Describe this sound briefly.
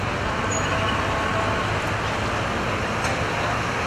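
Steady street traffic noise of car engines running in a slow-moving queue.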